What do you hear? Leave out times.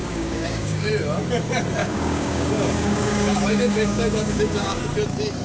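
Indistinct voices talking.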